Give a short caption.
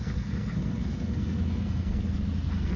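ATV engine revving hard as it drives through deep mud.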